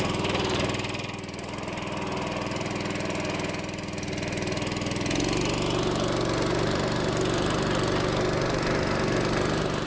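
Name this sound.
boat engine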